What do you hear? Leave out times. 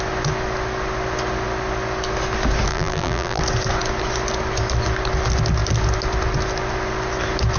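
Typing on a computer keyboard.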